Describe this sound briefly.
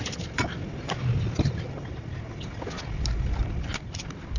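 Scattered sharp clicks and knocks of tools and hands working on an amplified speaker's circuit board with a desoldering pump and soldering iron, over a steady low rumble.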